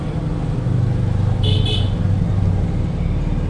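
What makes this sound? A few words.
traffic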